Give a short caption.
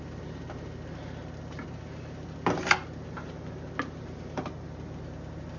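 A few short, sharp clicks and taps as butternut squash slices are set down by hand into a thin aluminium foil pan.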